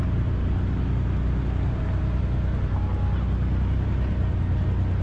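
Off-road vehicle engine running steadily at low speed: a constant deep drone with no revving.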